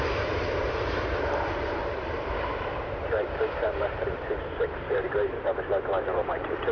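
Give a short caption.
Cargolux Boeing 747-8F freighter's four GEnx turbofans at takeoff power through the takeoff roll and climb-out: a loud, steady jet roar with a whine that falls in pitch as the aircraft goes past.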